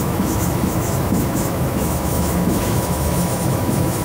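Marker pen writing on a whiteboard: a faint run of short strokes as letters are drawn.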